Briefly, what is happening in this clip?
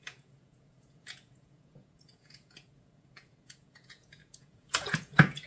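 Kitchen knife scraping leftover scales off a sea bass.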